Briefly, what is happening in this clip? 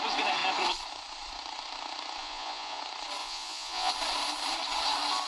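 Horologe HXT-201 pocket radio's speaker giving AM static and hiss while being tuned near the bottom of the AM band.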